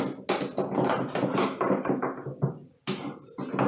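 Quick, irregular metallic clicks and scrapes of a drain-removal wrench turning in an old bathtub drain as the freshly loosened drain is unscrewed. There is a brief pause about three seconds in.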